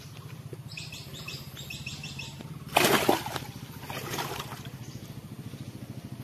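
A bird chirping a rapid run of short high notes for about a second and a half. Then a loud splash about two and a half seconds in as the hooked fish thrashes at the surface, with a smaller splash a second or so later.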